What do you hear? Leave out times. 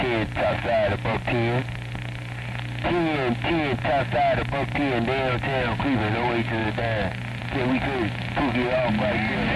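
CB radio receiver on 27.025 MHz picking up distant skip stations on single sideband: several garbled, warbling voices talking over one another through static, with steady heterodyne tones underneath.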